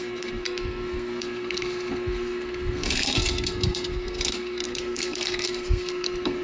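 Small silver grains poured from a plastic zip bag into a plastic tray: a quick rattle of clicks about two and a half seconds in, with crinkling of the bag and scattered taps around it. A steady hum runs underneath.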